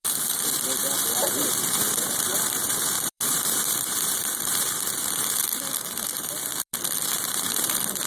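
Christmas tree and wooden pallets burning in a large bonfire: a steady rush of flames full of fine crackling and popping. The sound cuts out for an instant three times.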